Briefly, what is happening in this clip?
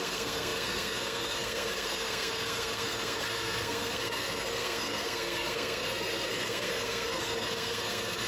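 A lit gas stove burner running with a steady hiss and hum, with a few soft knocks of a pot on the burner grate.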